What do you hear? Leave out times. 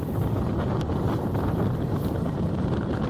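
Chennai EMU electric suburban train running steadily at speed: a continuous rumble of wheels on the rails, mixed with wind noise on the microphone.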